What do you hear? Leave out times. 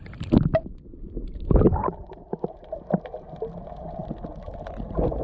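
Sea water sloshing and bubbling against a camera held at and just under the surface, muffled, with scattered knocks.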